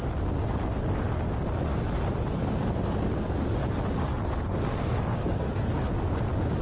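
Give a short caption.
Steady wind rush buffeting the microphone of a car travelling at about 118 km/h on an elevated expressway in strong wind, over a low, even rumble of road noise.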